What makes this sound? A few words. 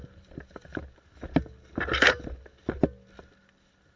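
footsteps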